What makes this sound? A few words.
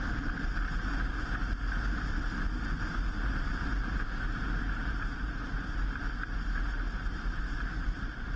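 wind noise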